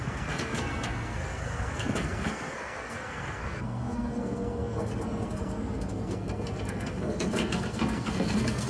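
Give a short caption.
Steady road-traffic noise from a nearby highway, with scattered knocks and rattles from a battery-powered wheelbarrow dolly being driven off a wooden trailer and across gravel.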